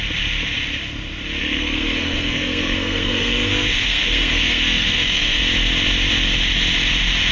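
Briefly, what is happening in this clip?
Dirt bike engine running while riding along, its pitch shifting with throttle changes, under a steady rush of wind and road noise.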